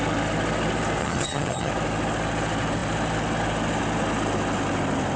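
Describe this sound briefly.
Kubota 105X rice harvester's turbocharged diesel engine running as the tracked machine drives.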